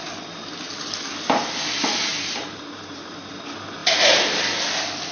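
Crushed malt grain poured from a plastic jug into the hot strike water of a Grainfather all-in-one brewing system during mash-in: two rushing pours, one about one and a half seconds in lasting a second, another about four seconds in lasting about a second and a half.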